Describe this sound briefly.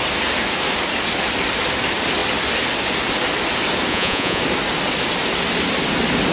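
Steady downpour of rain, an even hiss with no break.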